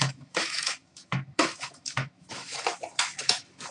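Sealed hockey card packs crinkling and rustling in quick, irregular bursts as they are handled and laid out on a glass counter.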